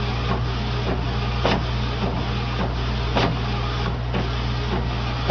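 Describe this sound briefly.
Inkjet printer running, its print head carriage shuttling back and forth with a steady whirring.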